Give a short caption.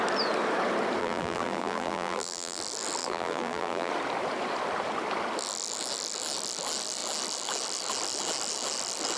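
River current rushing steadily.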